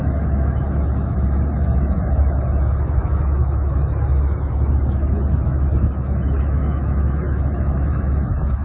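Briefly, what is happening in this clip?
Steady low rumble of idling vehicle engines, unchanging throughout.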